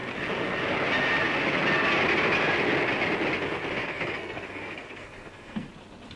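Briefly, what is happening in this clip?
A passenger train running on the rails, passing by.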